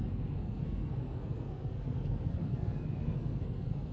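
A car wading through deep floodwater, heard from inside the cabin: a loud, steady, low wash of water surging against the body. Near the end, water sprays up over the car and the side window.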